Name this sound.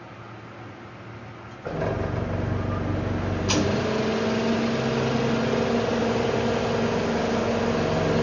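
vacuum pump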